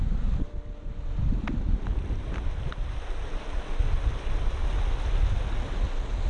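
Wind buffeting the microphone, with a low rumble throughout, over the steady rush of flowing river water that grows fuller about halfway through.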